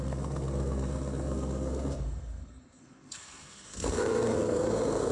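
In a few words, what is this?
car engine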